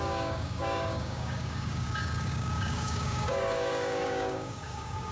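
Diesel freight locomotive's air horn sounding in several blasts, two short ones about half a second in and a longer one ending about four and a half seconds in, over the low rumble of the engines and wheels as the locomotives pass.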